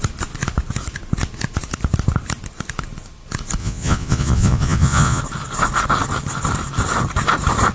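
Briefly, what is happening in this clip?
Fingernails tapping and scratching on two small plastic cups held close to the microphone: a dense run of rapid crackly clicks.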